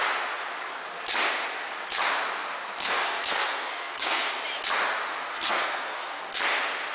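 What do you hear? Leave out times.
Paintball gun firing single shots over and over, each a sharp crack with a short echo.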